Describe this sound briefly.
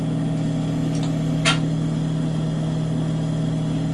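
Sewing machine stitching a seam in short runs over a steady motor hum, with a few sharp clicks.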